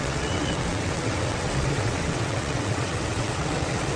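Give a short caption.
Water pouring over a small bamboo weir into a stream: a steady rush with a deep low rumble.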